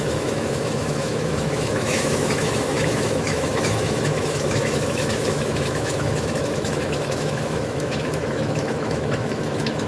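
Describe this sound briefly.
Pot of cabbage stew simmering on the stove, a steady bubbling, with a few faint clicks of a spoon stirring.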